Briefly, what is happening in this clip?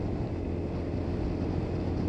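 Motorcycle cruising at highway speed: a steady rush of wind and road noise on the microphone, with the engine's even hum rising out of it in stretches and sinking back under the wind.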